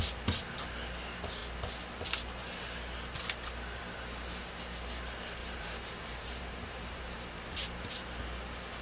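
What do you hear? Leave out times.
A pen drawing short strokes on drafting paper, each stroke a brief scratch.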